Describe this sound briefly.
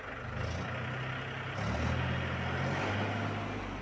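Mahindra 265 DI Power Plus tractor's three-cylinder diesel engine revved from idle.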